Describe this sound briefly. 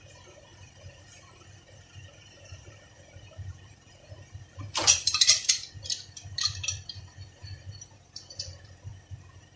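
Sharp metallic clinks and clanks of a hand tool against a steel steering rack assembly held in a bench vise. They come in short clusters.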